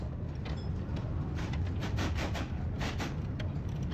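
A long wrench clicking rapidly about eight times as the upper control arm bolt is tightened to torque, over a steady low rumble.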